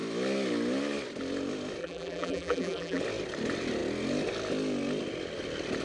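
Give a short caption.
Dirt bike engine revving up and down over and over.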